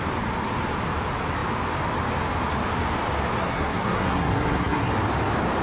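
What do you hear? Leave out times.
Steady wind rush over the microphone with road and tyre noise from riding an e-bike at speed.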